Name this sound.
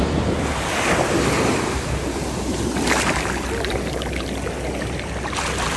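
waves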